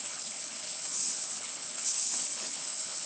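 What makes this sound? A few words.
water spray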